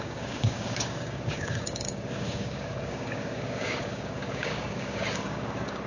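Steady low drone of a boat motor running, with a sharp knock just under half a second in and a few light ticks.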